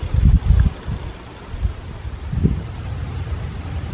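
Wind buffeting the microphone in uneven low gusts, heaviest in the first second, with a faint steady high-pitched whine above it.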